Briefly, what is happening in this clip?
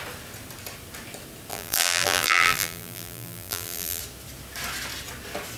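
Foam board pieces being handled and set down on a self-healing cutting mat.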